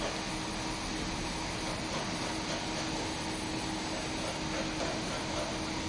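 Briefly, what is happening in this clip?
Steady drone of a ship's machinery and ventilation, with a constant low hum.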